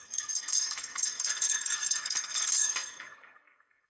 spoon on cup transformation - excited
Transformation 3 of the sound of a spoon stirring in a cup
alert, cup, excited, spoon